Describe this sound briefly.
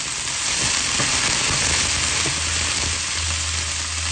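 Greens and bean sprouts sizzling in hot oil in a nonstick frying pan, starting suddenly as the greens are tipped in, and stirred with a spatula throughout.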